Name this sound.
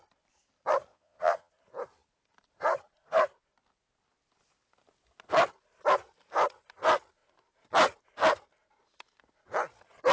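dog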